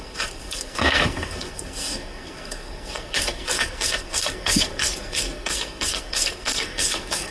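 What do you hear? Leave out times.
A deck of tarot cards being shuffled and handled by hand: a fast run of crisp card flicks and clicks.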